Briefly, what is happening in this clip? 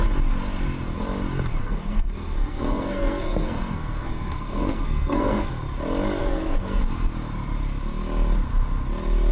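Dirt bike engine running under way, its pitch rising and falling again and again as the throttle is opened and closed.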